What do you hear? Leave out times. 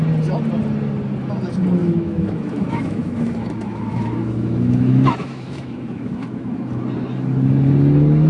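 Mitsubishi Lancer Evolution IX GT wagon's turbocharged four-cylinder heard from inside the cabin, revving up through the gears under hard acceleration with repeated quick upshifts that drop the pitch.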